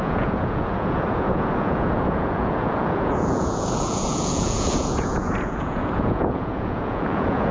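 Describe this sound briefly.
Steady wind buffeting the microphone over the rush of surf foaming across a rock shelf and into a tidal pool.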